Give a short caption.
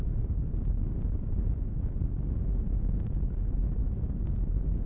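Deep, loud, steady rumble of earthquake ground shaking, a simulated sound for strong shaking.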